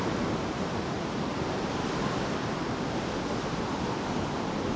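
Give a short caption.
Ocean surf washing onto the beach, a steady rush of noise, with wind buffeting the microphone.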